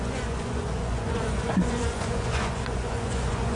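A swarm of honey bees buzzing, a steady hum, with one brief knock about one and a half seconds in.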